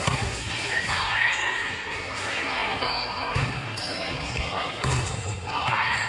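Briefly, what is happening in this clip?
Volleyball rally in a large gym.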